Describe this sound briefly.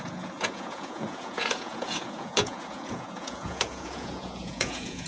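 Spoons and forks clinking and scraping on ceramic plates while people eat, about a dozen and a half irregular sharp clinks over a steady background hiss.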